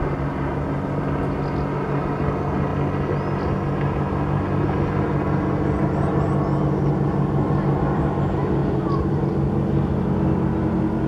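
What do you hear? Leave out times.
A motorboat engine running steadily, growing gradually louder as it comes nearer.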